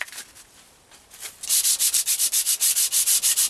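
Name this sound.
saw blade polishing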